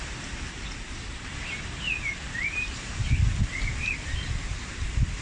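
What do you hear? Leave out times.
Wind gusting across the microphone.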